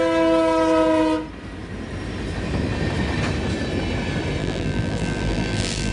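Diesel locomotive air horn sounding a steady chord of several notes that cuts off about one and a half seconds in, followed by the rumble and wheel noise of the passing train.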